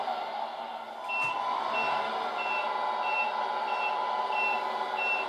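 Scale RC truck's onboard sound unit (Tamiya MFC-03) playing a simulated diesel truck engine, which dips for a moment and then carries on as the reversing beeper starts about a second in: seven short high beeps, evenly spaced at about one and a half per second, the sign that the truck is backing up.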